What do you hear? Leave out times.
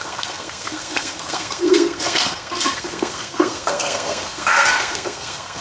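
Fried parshe fish going into a thick curry simmering in a wok: the gravy bubbles irregularly, with scattered clinks and knocks of utensils against the pan.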